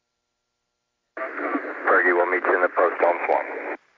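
Silence, then about a second and a half in a voice comes over a narrow, tinny radio channel (shuttle air-to-ground voice loop) and cuts off abruptly near the end.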